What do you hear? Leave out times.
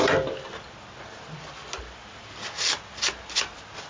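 A bottoming tap being turned by hand into a shallow hole in a cast iron cylinder flange.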